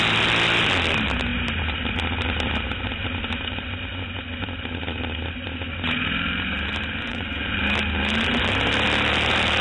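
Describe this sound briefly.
305 sprint car V8 engine at racing speed, heard on board from the cockpit.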